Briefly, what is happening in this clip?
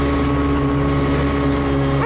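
Buran snowmobile's two-stroke engine running steadily while a laika barks about seven short times, mostly in quick pairs.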